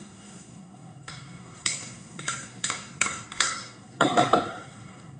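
A utensil clinking and knocking against a pot and dish as butter is put into the water: a run of short knocks about two a second, with a louder cluster about four seconds in.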